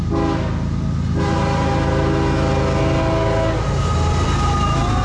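CSX freight locomotive's air horn sounding for a grade crossing: a short blast, then a long blast that stops about four seconds in, over the rumble of the diesel locomotive drawing close and passing.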